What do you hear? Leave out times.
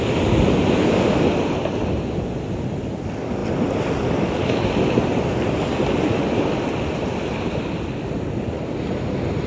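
Small sea waves breaking and washing up on the shore, with wind buffeting the microphone.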